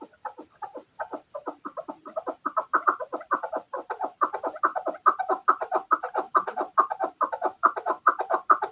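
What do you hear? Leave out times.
Chukar partridge calling.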